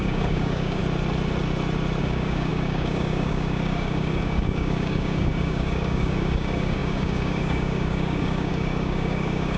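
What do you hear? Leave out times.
Motorcycle engine running at a steady, even speed while riding along, with no change in pitch or loudness.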